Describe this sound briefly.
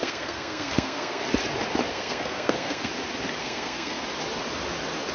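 Footsteps on a dirt and stony forest trail.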